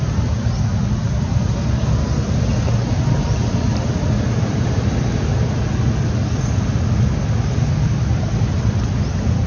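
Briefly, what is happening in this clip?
Steady low rumble of outdoor background noise.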